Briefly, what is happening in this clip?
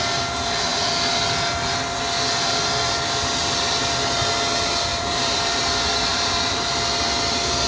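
Upright vacuum cleaner running steadily with a constant whine, its hose wand sucking up dust from a tile floor. A few faint clicks are heard along the way.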